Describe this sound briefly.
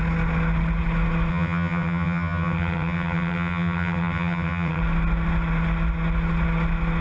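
A vehicle engine running hard at a steady pitch.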